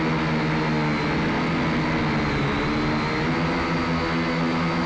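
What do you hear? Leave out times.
Small drone's electric motors and propellers running loud and steady as it climbs.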